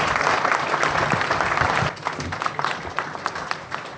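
Audience applauding, dense at first and thinning to scattered claps after about two seconds.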